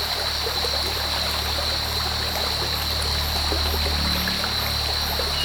中路坑溪, 埔里鎮桃米里 - Bird calls and Stream
Early morning, Bird calls, Brook
Zoom H2n MS+XY
12 June 2015, 05:39